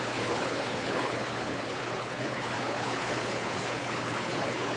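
Small waves washing onto a beach, a steady, even hiss of surf.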